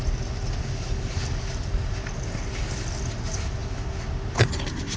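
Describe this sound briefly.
Class 360/2 electric multiple-unit train running, a steady low rumble with a constant hum.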